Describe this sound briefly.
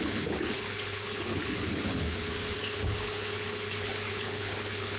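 Hamburger patties sizzling in a cast-iron grill pan on a gas flame: a steady frying hiss with scattered faint pops, over a constant low hum.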